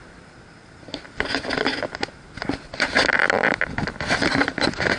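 Irregular crackling and scraping against an action camera's microphone, with sharp clicks, starting about a second in and loudest around the middle: handling noise from the hand holding the camera.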